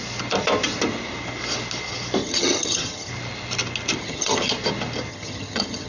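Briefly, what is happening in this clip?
Small scrapes and clicks as walnut meat and shell bits are picked out of a walnut shell with a pointed hand tool.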